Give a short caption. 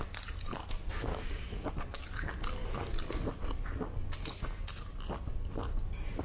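Eggshells crackling and snapping as boiled eggs are cracked and peeled by hand, close-miked: a dense run of many small sharp clicks. Chewing sounds are mixed in.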